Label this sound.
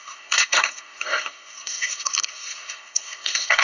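handling noise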